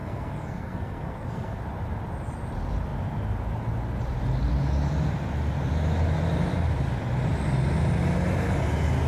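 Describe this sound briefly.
Street traffic passing.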